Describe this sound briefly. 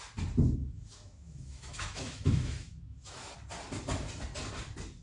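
Footsteps scuffing on a concrete floor.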